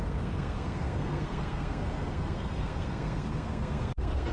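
Low, steady rumble of wind buffeting the microphone, with a faint hiss above it. It drops out for an instant near the end.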